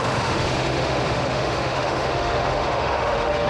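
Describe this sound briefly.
Westland Sea King helicopter flying past close by, its rotors and turboshaft engines running loudly and steadily.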